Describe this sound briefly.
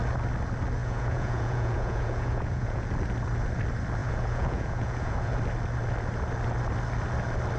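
Massey Ferguson 8130's straight-piped Perkins 1006.6 turbo diesel six-cylinder pulling the tractor along the road, loud and steady.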